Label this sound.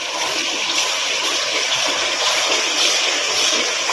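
frying food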